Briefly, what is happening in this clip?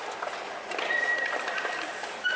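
Speed skating rink ambience: irregular sharp clicks and scrapes, typical of skate blades striking and scraping the ice, over faint voices.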